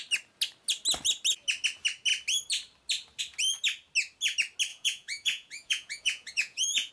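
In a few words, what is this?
chirping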